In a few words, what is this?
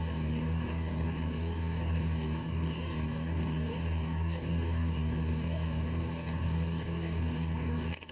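car engine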